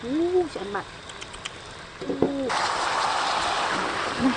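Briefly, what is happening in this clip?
Snakehead fish frying in a wok.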